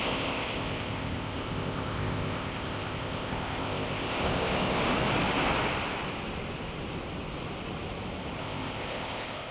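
Rough ocean surf breaking and washing in the shallows. It swells loudest as a wave breaks close by about five seconds in, and cuts off just before the end.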